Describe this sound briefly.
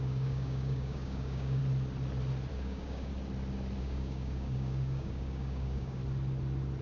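Motorboat engine running steadily under way, a low hum that swells and eases a little, over the wash of the boat's wake.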